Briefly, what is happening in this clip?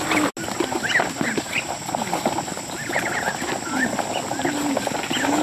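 Chickens clucking.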